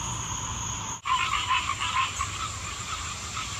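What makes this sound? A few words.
frogs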